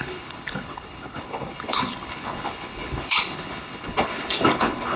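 A metal spoon clinking against a bowl of ice cream: two sharp clinks just over a second apart, then a few fainter taps near the end.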